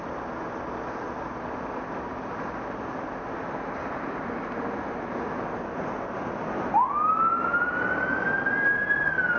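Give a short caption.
Steady road-traffic noise.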